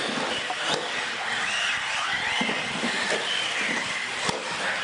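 Several radio-controlled UTVs racing on a concrete floor: motor whines rising and falling with the throttle over a steady hiss of tyres. There are a couple of sharp knocks, about a second in and again near the end.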